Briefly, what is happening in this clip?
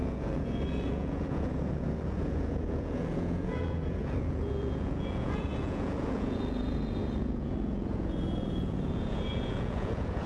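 Motorcycle riding in dense city traffic: a steady, loud engine and road rumble, with short horn toots from the surrounding vehicles several times along the way.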